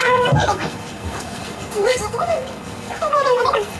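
Three short, high-pitched cries spread over a few seconds, each bending up and then down in pitch.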